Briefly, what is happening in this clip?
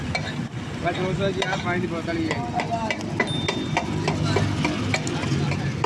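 Metal spatula scraping and clinking over and over on a large tawa griddle while egg mixture fries and sizzles on it.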